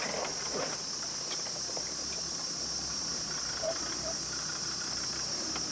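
Steady high-pitched insect buzz from the bush over the low rumble of a Land Rover Discovery 2's Td5 five-cylinder turbodiesel crawling slowly up rough ground, with a few short squeaks and chirps.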